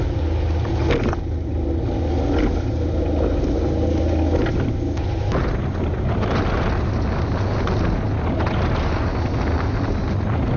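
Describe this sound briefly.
Small boat's engine running at speed, a steady low drone with wind buffeting and the hull slapping through chop.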